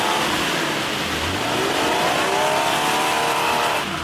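Off-road 4x4 SUV engine revving hard as its wheels spin through deep mud, the pitch climbing twice. The engine sound drops away near the end.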